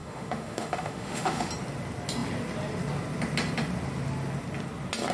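A metal slotted spoon clinking and knocking against a metal kadhai and a plate as fried besan pakoras are lifted out of the oil and set on the plate: a string of separate light clinks.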